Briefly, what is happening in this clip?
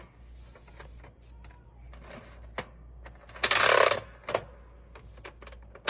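Keys of a 1977 Tomy's Tutor Typer toy typewriter being pressed, plastic clacking in quick runs of several strokes with short pauses between.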